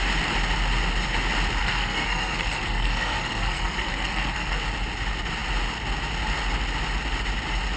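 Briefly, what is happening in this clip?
Steady engine hum and tyre and wind noise of a car driving at road speed, heard from inside the cabin, with a constant deep rumble underneath.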